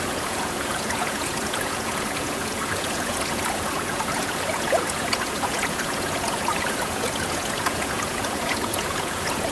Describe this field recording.
Stream, Traffic Sound, Irrigation waterway, Zoom H2n MS+ XY